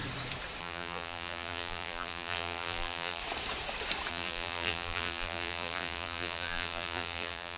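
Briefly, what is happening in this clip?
Minced garlic sizzling in oil in a frying pan, a steady hiss with the odd light click of a spatula.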